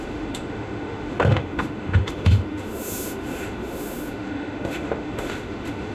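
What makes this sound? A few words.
handling noise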